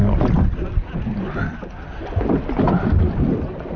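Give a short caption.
Wind buffeting the microphone aboard a small fishing boat on the water, with irregular knocks and bumps throughout.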